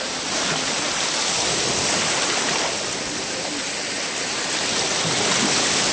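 Small waves breaking and washing through shallow surf: a steady rush of water.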